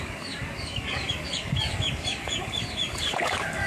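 Birds peeping in the background: short falling high notes repeating about four times a second, with a faster run of calls in the middle. A single loud, sudden sound cuts in shortly before the end.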